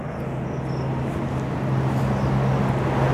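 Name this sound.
vehicle engine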